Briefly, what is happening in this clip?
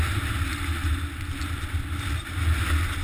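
Wind buffeting a GoPro's microphone on a moving mountain bike, over the steady crunch and rattle of the bike rolling down a loose rocky scree path, with scattered sharp knocks from the rocks.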